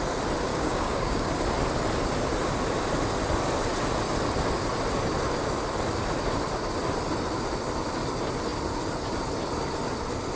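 Steady rushing, rumbling noise of a bicycle ride downhill: wind on the action camera's microphone and tyres rolling over a rough road.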